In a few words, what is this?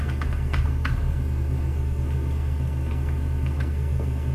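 computer keyboard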